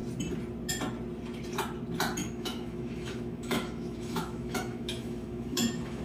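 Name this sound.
dishes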